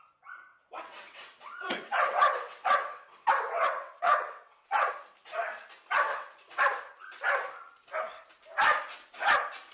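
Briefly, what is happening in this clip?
Protection-training dog whining briefly.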